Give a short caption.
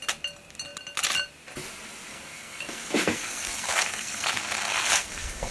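Kitchen prep: bowls, a ladle and utensils clinking and knocking irregularly against glass and ceramic as cooked noodles are handled in a glass bowl and sauce is ladled into a ceramic ramen bowl.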